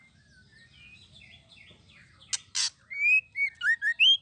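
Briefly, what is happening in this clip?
Female white-rumped shama giving its ketrekan chatter.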